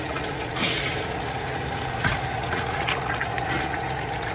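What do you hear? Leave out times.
Beans being stirred into a simmering tomato stew, a spoon knocking sharply against the pot now and then, over the steady hum of a washing machine running.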